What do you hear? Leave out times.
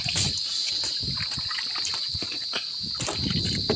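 Wet sea cucumbers being handled and shifted by hand on a boat's painted deck: irregular squelchy rustling with a handful of sharp knocks, over a steady high insect chirr.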